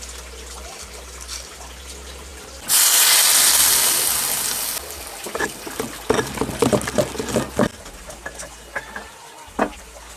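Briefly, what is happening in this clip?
Hot oil and freshly fried fish sizzling on sambal in a stone mortar.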